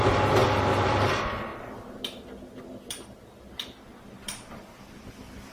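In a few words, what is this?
oven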